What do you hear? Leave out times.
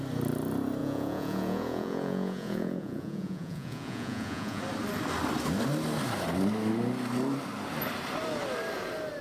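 Rear-wheel-drive rally car engines being driven hard on a stage, the revs climbing and dropping over and over with throttle and gear changes.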